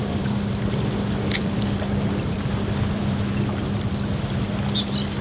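Steady wash of water moving around pier pilings over a low, steady hum, with one sharp click about one and a half seconds in.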